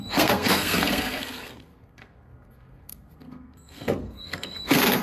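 DeWalt 20V MAX cordless drill/driver running in two short bursts, about half a second in and again near the end, as it backs out the door latch screws on a Scout II door; the pitch glides as each burst winds down.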